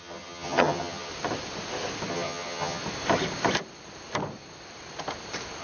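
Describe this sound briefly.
Wooden poles knocking against a pickup truck bed several times as paracord is wound around them, over a steady high drone of insects.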